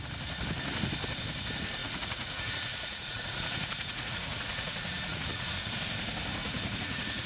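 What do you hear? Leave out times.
RAF Chinook tandem-rotor helicopter running close by: a steady rotor beat under a constant high turbine whine from its twin turboshaft engines.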